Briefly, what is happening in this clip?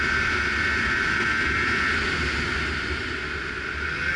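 Snowmobile engine running at a steady high pitch under way across snow.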